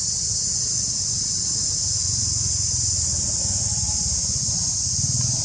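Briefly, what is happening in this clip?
Steady, high-pitched chorus of buzzing insects, with a steady low rumble beneath.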